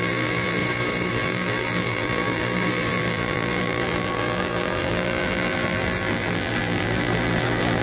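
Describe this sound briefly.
A one-ton-per-hour ore-milling plant running steadily as quartz ore is fed through it, with a constant mechanical drone.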